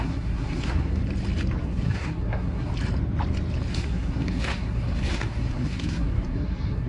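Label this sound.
water splashing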